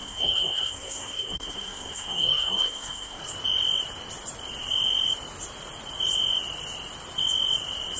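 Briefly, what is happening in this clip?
Night insect chorus.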